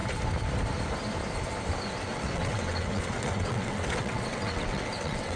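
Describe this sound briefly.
A golf cart rolling over paving stones, heard from its rear seat: a steady rumble of tyres and cart with wind buffeting the microphone.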